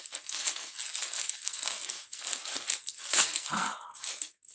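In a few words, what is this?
plastic packaging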